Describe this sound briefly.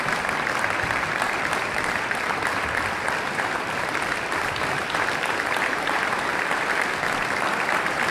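A large audience applauding steadily, a dense, even clapping that does not let up.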